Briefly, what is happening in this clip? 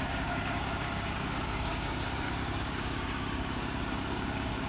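2021 Jeep Wrangler JL Unlimited Sahara idling, a steady low engine hum.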